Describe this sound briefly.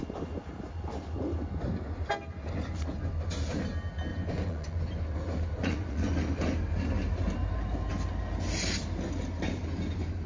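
Two CSX diesel-electric locomotives running light, their diesel engines rumbling steadily, with wheels clicking over rail joints.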